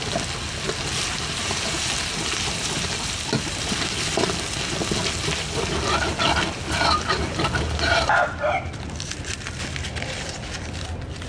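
Minced garlic and chili sizzling in hot oil in a steel wok, stirred and scraped with a metal ladle, with clinks of the ladle against the pan. The sizzling stops about eight and a half seconds in, and a rooster crows faintly near the end.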